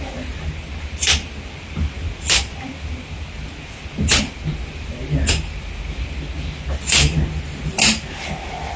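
Grooming scissors snipping the fur around a dog's paw: about six separate sharp snips, one to two seconds apart, the last two loudest.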